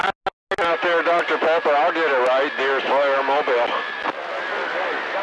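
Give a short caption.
Voices coming over a CB radio receiver, garbled and warbling too much to make out, cutting out completely for short moments several times.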